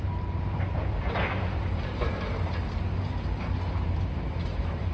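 Diesel engine of a high-reach demolition excavator running steadily, with scattered crunches and clatters of concrete and debris breaking off and falling, the loudest about one and a half seconds in.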